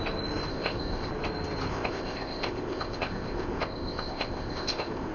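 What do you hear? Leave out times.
Inside a city bus on the move: the engine note rises and falls as the bus accelerates, holds speed and slows, over road noise and small rattles.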